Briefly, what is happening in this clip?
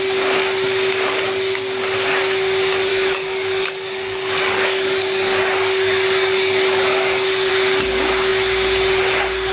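Numatic Henry Wash vacuum cleaner running steadily, its motor giving a constant whine. Irregular scrapes and clatters come from the brush nozzle being worked over concrete paving slabs.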